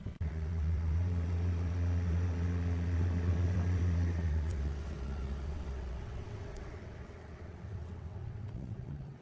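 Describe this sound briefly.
Boat outboard motor running steadily at low throttle.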